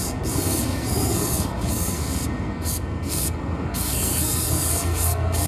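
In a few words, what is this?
spray can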